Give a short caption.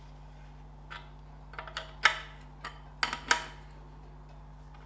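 An open-ended steel spanner clicking and clinking on the head of an oil filter canister's centre bolt as it is swung and refitted a bit at a time to tighten the bolt.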